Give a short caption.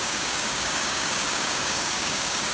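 Heavy downpour of rain mixed with small hail, falling in a loud, steady hiss.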